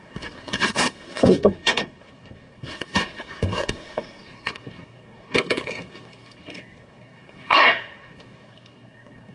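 Knocks and clinks of a metal tin and tools being handled on a wooden bench, with one louder metallic clank that rings briefly late on.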